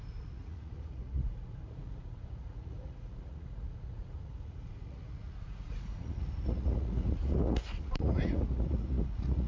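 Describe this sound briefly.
Wind buffeting the microphone as a steady low rumble.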